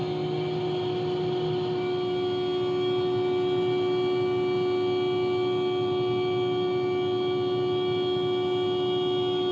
Ave, Queens, NY, USA - Unintentional Horn-Drone Performance
The sound of a car's horn parked nearby. The horn sounded for at least 3 to 4 hours, waking up the surrounding neighborhood.
United States, 26 March 2022, 01:30